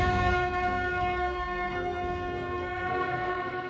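A conch shell (shankh) blown in one long, steady note at a constant pitch, rich in overtones.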